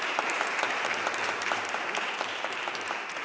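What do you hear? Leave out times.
Audience applause, a dense patter of many hands clapping that slowly fades.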